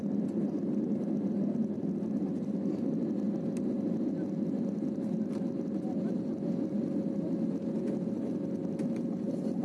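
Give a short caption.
Steady cabin noise of a jet airliner climbing after takeoff: the engines at climb power and the rush of air over the fuselage, heard from a window seat, with a faint steady hum running under it.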